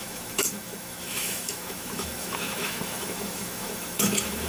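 Small metallic clicks of forceps and the sear and pin against a Ruger Mark IV pistol's frame as the sear is fitted: a light click about half a second in, then two sharper clicks near the end.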